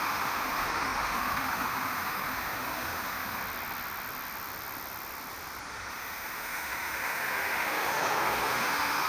Roesels bush cricket on verge
Hertfordshire, UK, 16 August 2010, 10:53